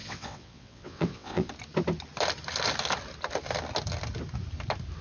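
Light splashing and water lapping beside a small outrigger boat as a gaff hook is dipped into the sea, with scattered small clicks and knocks.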